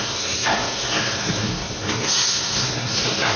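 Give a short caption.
Tyre-making machine at work as rubber is worked onto its drum: a steady mechanical hiss.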